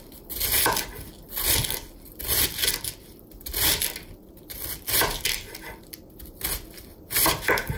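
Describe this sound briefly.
Chef's knife thinly slicing a head of red cabbage on a wooden cutting board.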